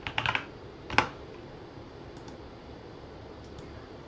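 Computer keyboard keys being tapped: a quick run of keystrokes in the first half second, then one sharper keystroke about a second in.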